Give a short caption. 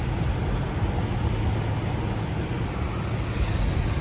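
Car engine running with steady road noise while driving, heard from inside the car.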